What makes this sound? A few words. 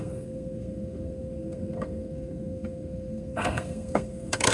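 fishing tackle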